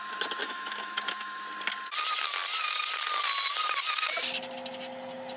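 Angle grinder grinding the edge of a sheet-steel stove box for about two seconds near the middle, a high whine over a loud rasp. Lower steady machine hums and light clicks come before and after it.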